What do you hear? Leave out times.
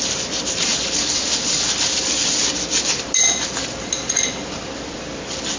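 A metal spoon clinks against a porcelain bowl.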